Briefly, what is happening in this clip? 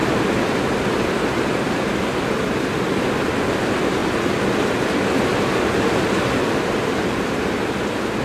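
Strong rain falling on a metal roof, heard from beneath it.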